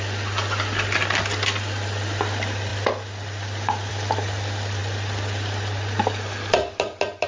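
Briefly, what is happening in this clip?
Yogurt spooned into an aluminium pot of masala-coated potatoes, with scattered clinks of a spoon against the pot over a steady low hum.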